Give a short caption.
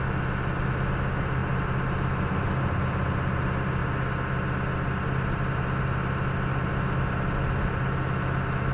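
An old truck's engine and road noise heard inside the cab while it cruises steadily at about 90 km/h. It is a constant, loud low hum that does not change, picked up by the dash cam's built-in microphone.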